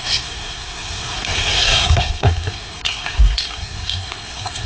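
A spoon scraping and clicking in a paper ice cream cup while ice cream is eaten. There are several sharp clicks, a short scrape about two seconds in, and a few low thumps along with the eating sounds.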